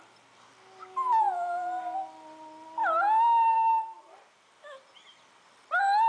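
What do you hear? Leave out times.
Scottish terrier puppy howling and crying: a run of short cries that each slide steeply down in pitch.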